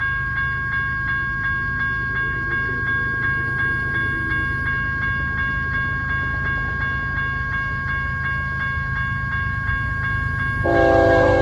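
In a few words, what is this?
crossing bell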